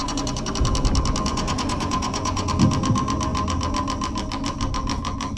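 Spinning prize wheel: its pointer flapper ticking rapidly against the pegs on the rim, the clicks gradually slowing as the wheel loses speed.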